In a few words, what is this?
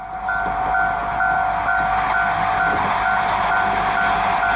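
crossing bell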